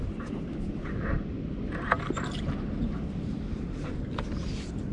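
Steady low rumble on an open boat at sea, with a few short clicks and knocks about two seconds in and again near four and a half seconds as a conventional fishing reel and rod are handled.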